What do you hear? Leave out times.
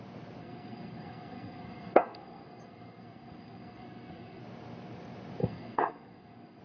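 A clamp being worked by hand onto an overhead line wire.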